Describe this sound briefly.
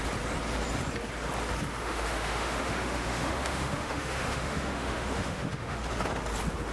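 UAZ Patriot off-roader driving through flooded, muddy ruts, heard from inside the cab: a low engine rumble under a steady wash of water and mud splashing around the wheels.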